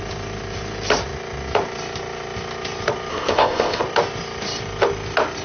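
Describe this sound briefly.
Hammer striking nails into wooden deck framing lumber: a string of sharp, irregular knocks, some in quick runs of two or three, over a steady hum.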